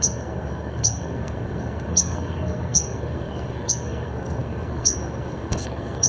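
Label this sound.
bird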